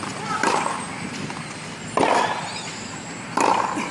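Tennis ball struck back and forth by rackets in a rally: three sharp pops about a second and a half apart, the last the loudest.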